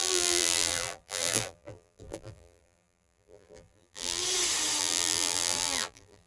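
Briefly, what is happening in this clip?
Cordless drill/driver running in bursts as it drives the screws that hold a center-console trim panel.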